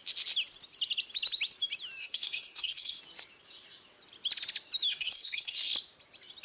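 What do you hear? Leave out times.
European goldfinch × canary hybrid (goldfinch mule) singing.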